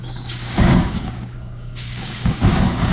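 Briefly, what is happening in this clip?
Strips of bell pepper and onion sizzling on a perforated grill pan over a gas grill.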